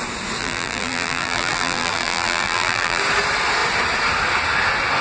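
New York City subway train pulling out of the station, its cars and wheels rolling past with a steady rushing, rumbling noise that grows a little louder as the last car goes by.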